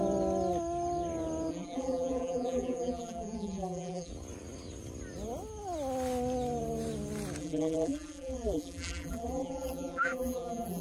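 Cats yowling in long, drawn-out calls that slide slowly up and down in pitch and overlap one another, with one short sharp squeak near the end.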